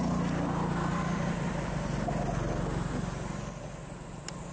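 A motor vehicle passing by, its engine noise loudest at the start and fading away over about three and a half seconds. A single sharp click sounds near the end.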